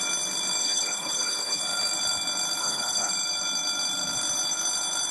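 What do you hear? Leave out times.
Level-crossing warning bell ringing steadily, the signal that a train is approaching.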